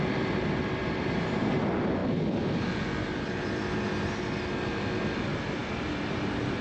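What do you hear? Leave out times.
Honda Click 160 scooter under way at a steady speed: a steady engine drone under heavy wind and road noise.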